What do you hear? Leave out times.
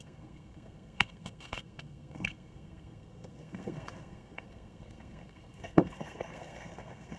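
Water lapping and sloshing around a small metal boat.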